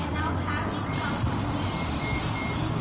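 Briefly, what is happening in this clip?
City street traffic noise with faint voices.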